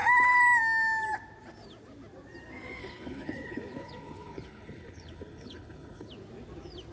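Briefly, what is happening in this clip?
A flock of domestic chickens.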